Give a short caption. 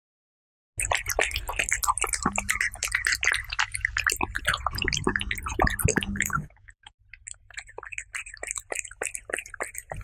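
Close-miked cat chewing and licking soft minced chicken and egg: a fast run of wet smacking and clicking mouth sounds, broken by a few brief pauses.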